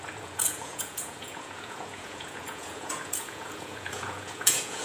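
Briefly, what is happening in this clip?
Long metal spatula stirring a fish curry in an aluminium kadai, giving irregular scrapes and clinks of metal on metal.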